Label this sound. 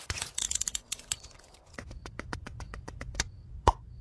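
clicks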